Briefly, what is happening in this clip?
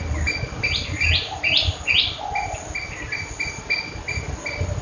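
Birds calling in runs of three or four quick falling notes, several times. Behind them runs a steady high insect drone and an evenly pulsing insect chirp.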